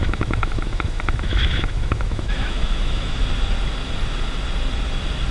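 Wind buffeting the microphone over the low rumble of a motor boat under way. In the first two seconds there is a rapid run of short high ticks, about five a second; after that a steady high whine joins.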